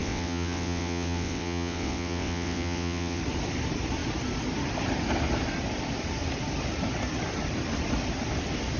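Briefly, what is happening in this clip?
Steady rushing of a waterfall pouring into its pool.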